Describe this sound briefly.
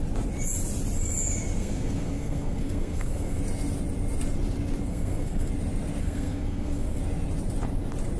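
Cabin noise at the front of a moving coach bus: a steady engine drone and road rumble.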